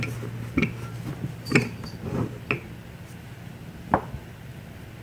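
Light knocks and clicks as a loaf of cold process soap is set down and shifted on the stone base of a wire soap cutter, about five small taps spread over a few seconds, over a faint steady low hum.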